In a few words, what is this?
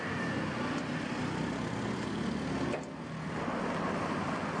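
traffic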